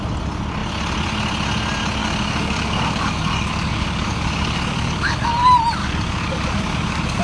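Diesel engines of school buses idling, a steady low rumble.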